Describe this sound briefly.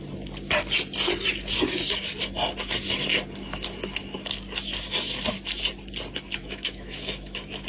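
Close-miked eating sounds from a sauced goat head: meat torn apart by hand, and wet chewing, lip-smacking and sucking in many quick irregular clicks.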